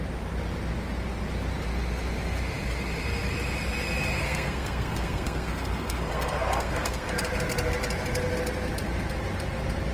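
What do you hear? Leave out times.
Steady low rumble of coach diesel engines idling and moving.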